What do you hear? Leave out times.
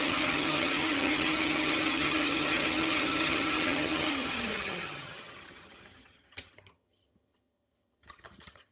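NutriBullet blender blending a marinade: a few short pulses.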